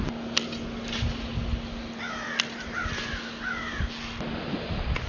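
A crow cawing three times in quick succession, over wind buffeting the microphone.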